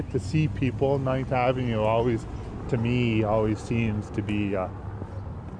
Through telling and sharing stories about the East Village, the project gives space to experiences and histories that are not adequately recognized.
4 April, 17:12